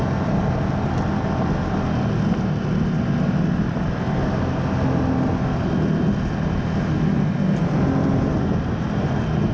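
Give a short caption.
Snowmobile engine running steadily at cruising speed, heard from the rider's seat, with the hum of the track on groomed snow.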